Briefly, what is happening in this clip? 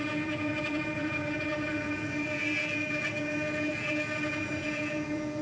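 Multi-spindle 4-axis CNC wood router carving wooden balusters. The spindles run with a steady whine over the noise of the cutters working through the wood.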